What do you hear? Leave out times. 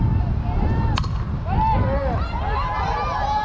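Girls' voices calling and chanting across a softball field, high-pitched and often held, over a steady low rumble.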